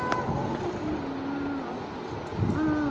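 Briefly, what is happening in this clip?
A young child's voice making two soft, drawn-out hooting "ooh" sounds.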